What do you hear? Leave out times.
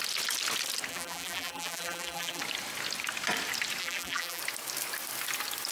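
Battered vegetable leaves deep-frying in hot oil.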